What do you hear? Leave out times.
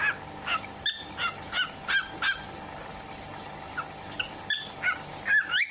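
A cockatiel calling over and over in short, sharp chirps.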